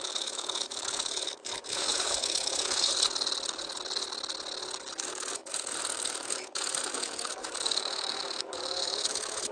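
Abrasive scrubbing on the axe: a steady hiss broken by brief gaps every second or so.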